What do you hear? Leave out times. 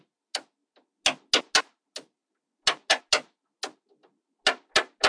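Small magnetic balls clicking as blocks of them are snapped onto a wall of magnetic balls.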